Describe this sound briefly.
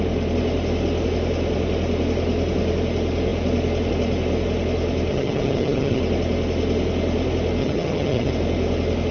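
Diesel engine idling steadily, an even low rumble that does not change.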